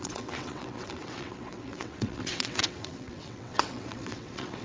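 Steady low hum of a shop interior with scattered light clicks and knocks of footsteps and phone handling. Two sharper knocks come a little after two seconds and near four seconds in.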